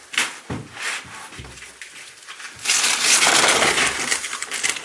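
Knocks and scuffs of a person climbing down a wall, then a loud scraping rustle lasting about a second and a half in the middle.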